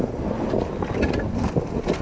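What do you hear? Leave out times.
Dirt bike engines revving up and down repeatedly, with scattered knocks and clatter.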